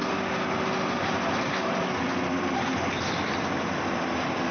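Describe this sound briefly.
Inside a Dennis Dart bus with Alexander ALX200 body.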